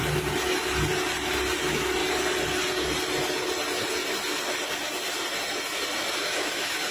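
Nakamura-Tome TW-20 CNC lathe turning a bar under flood coolant: a steady hiss of coolant spraying with the machine running. A low rumble and a steady hum fade out about halfway through.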